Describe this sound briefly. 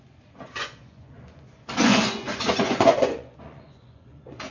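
Stainless-steel pots and vessels clattering together in a plastic basket as it is carried and set down.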